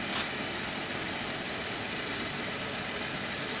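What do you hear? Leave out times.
Electric forge blower made from a car heater fan running steadily with an even rush of air.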